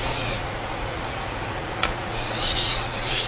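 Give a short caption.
Chef knife blade scraping back and forth on a Naniwa Chosera whetstone in quick, even strokes.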